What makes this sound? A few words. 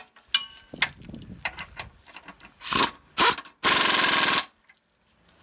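impact wrench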